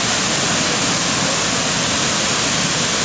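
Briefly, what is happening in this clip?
Burgess Falls, swollen with floodwater after a hard rain, pouring over its rock ledge: a loud, steady, unbroken rush of falling water.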